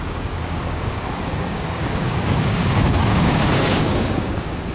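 Sea surf on a sandy beach: a wave builds, breaks at its loudest about three seconds in, then washes back out over a steady surf hiss.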